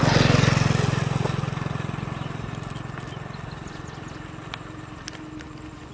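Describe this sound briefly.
A motor vehicle passing by.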